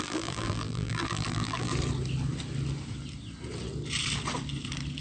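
Intermittent rustling and scratching as hands pick through soil and litter for worms, in short irregular bursts, loudest at the start, about a second in and around four seconds in, over a steady low hum.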